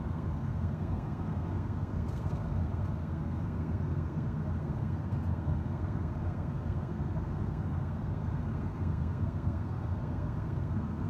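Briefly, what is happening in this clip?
Steady low roar of cabin noise inside a Boeing 777-200ER in flight.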